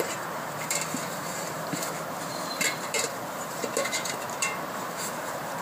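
Small metal watering can clinking and knocking as a corgi puppy mouths it and pushes it over grass: about seven light metallic taps, the loudest about three and a half seconds in.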